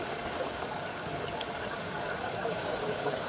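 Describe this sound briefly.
Underwater ambience on a scuba dive.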